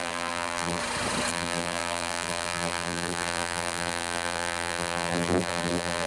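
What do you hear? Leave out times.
Car engine idling steadily.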